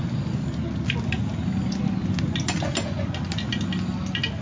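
Soybean oil heating in a wok over a charcoal stove, giving scattered light crackles and pops over a low steady background.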